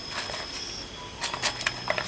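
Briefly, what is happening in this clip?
Green chillies tipped out of a clay pot onto a white plate and shifted about by hand: scattered light taps and clinks on the plate.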